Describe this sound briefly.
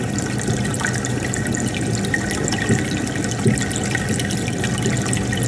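Aquarium water trickling and bubbling steadily, with many small bubble pops.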